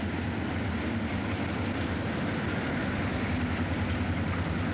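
Diesel locomotive engine running steadily with a low hum as the locomotive pulls a passenger train past at close range.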